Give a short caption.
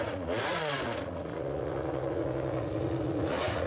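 Honda CBX1000 inline-six motorcycle engine revving through the gears as the bike rides past, rising and falling in pitch.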